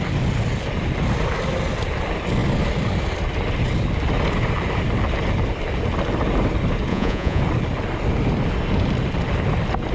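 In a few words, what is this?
mountain bike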